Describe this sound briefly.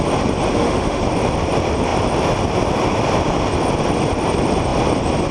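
Car driving at speed on a race track, heard as a loud, steady rush of wind and road noise with no clear engine pitch standing out.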